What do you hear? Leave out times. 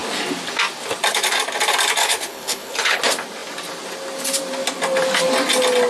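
Workshop handling noise: irregular clicks, taps and knocks of small parts and tools being fitted to a car bonnet.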